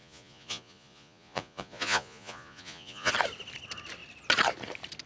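A steel trowel working cement mortar in a metal pan and on a ring of bricks: irregular knocks, taps and scrapes, the sharpest around one and a half and four and a half seconds in.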